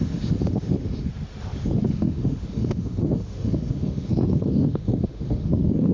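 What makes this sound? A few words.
RC airplane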